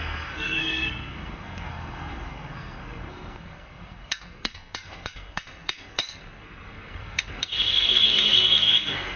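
A hammer tapping the camshaft and its bearing home in a Bajaj Discover 125's aluminium cylinder head. There is a cluster of sharp metal taps about halfway through, then a quick run of light taps near the end. Around seven and a half seconds in, a louder hiss with a high tone lasts about a second and a half.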